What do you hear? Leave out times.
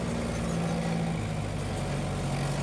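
Fiat 70-66 tractor's four-cylinder diesel engine running.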